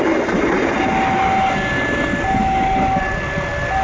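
Passenger train coaches rolling past at close range, their wheels rumbling on the rails and fading as the end of the train moves away. Steady high tones sound on and off over the rumble.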